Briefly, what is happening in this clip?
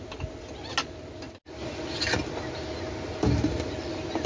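Metal tool scraping and tapping on the rusty halves of a split water-pump casing.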